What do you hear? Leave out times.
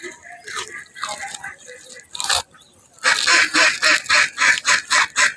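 Puppies crunching and chewing crisp wafer biscuits.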